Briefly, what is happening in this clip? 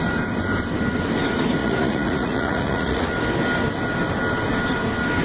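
A CSX freight locomotive's multi-chime air horn blows four blasts, long, long, short, long, which is the grade-crossing signal.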